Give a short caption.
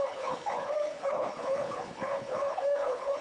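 A pack of rabbit hounds baying continuously, many overlapping short cries, as they run a rabbit on its trail.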